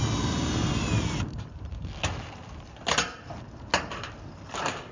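Cordless power driver running loud and steady as it drives a roofing screw, its whine falling in pitch as it stops about one and a half seconds in. Then four sharp knocks against a quieter background.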